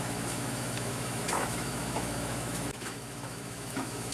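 A fishing boat's engine running with a steady low drone, with a couple of brief knocks about one and a half and four seconds in.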